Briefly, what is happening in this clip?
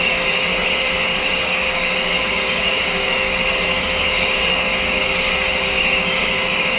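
Crankshaft balancing machine spinning a Rover K-Series 1.6 crankshaft at steady speed, above the 800 RPM it needs to measure the crank's imbalance. An even mechanical whirring with a constant hum, unchanging throughout.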